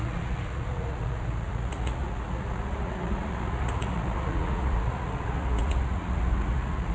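Room tone: a steady low rumble with hiss, and faint light double ticks about every two seconds.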